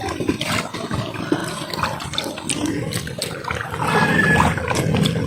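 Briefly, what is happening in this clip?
A few faint scattered knocks.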